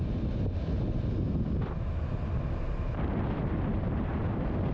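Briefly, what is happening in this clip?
Wind rushing over the microphone of a moving motorcycle at road speed, with the bike's engine running underneath.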